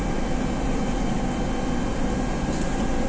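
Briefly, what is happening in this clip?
Dennis Dart single-deck bus's rear-mounted diesel engine running steadily while the bus is under way, heard from the rear seats inside the cabin, mixed with road and air-conditioning noise.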